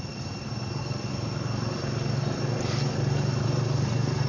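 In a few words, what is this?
vehicle engine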